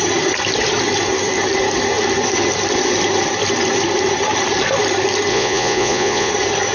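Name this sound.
water tap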